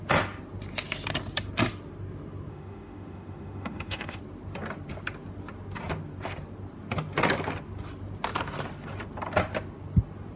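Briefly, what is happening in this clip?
Hands handling a paper instruction sheet and small plastic model parts: scattered clicks, taps and rustles in bunches.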